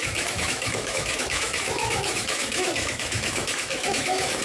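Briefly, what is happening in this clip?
Wire whisk beating eggs and sugar by hand in a bowl.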